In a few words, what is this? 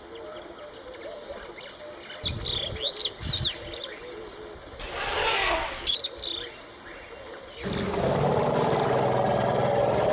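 elephant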